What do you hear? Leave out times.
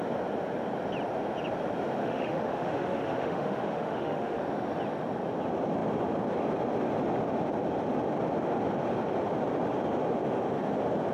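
Sea surf breaking and washing on a shingle shore.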